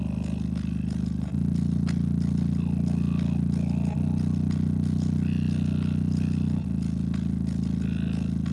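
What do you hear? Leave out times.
JBL Charge 4 Bluetooth speaker's woofer playing a bass test track at 94% volume in low frequency mode, driven to hard excursion.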